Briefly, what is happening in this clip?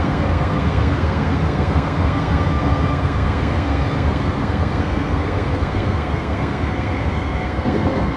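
Meitetsu 3150 series electric train running, heard from inside the car.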